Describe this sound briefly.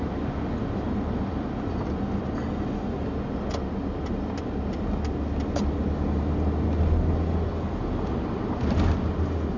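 Car heard from inside the cabin while driving: a steady low engine and road rumble.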